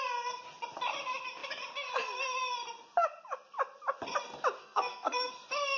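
Latex rubber chicken squeaky toy squeezed in a terrier's mouth, giving repeated long, pitched squawks, with a quick run of short falling squeaks in the middle.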